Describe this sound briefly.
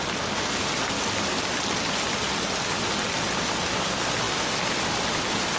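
Steady rain falling, a dense even patter of drops.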